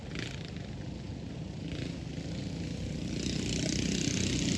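Small mini bike engines running at the drag strip, growing louder over the last couple of seconds, then cut off abruptly near the end.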